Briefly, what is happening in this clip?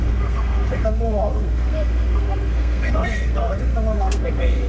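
Steady low drone of an Isuzu Panther's engine and tyres heard from inside the cabin while driving, with men's voices talking over it throughout.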